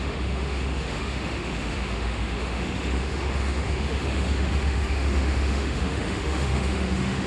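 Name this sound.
wind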